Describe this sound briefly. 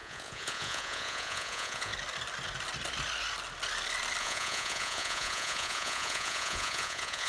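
Battery-powered remote-control stunt car's electric motors and gears whirring as it spins in place on a tile floor.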